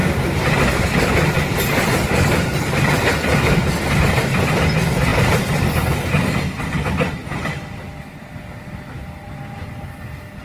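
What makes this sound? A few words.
freight train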